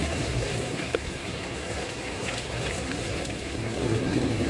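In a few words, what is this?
rain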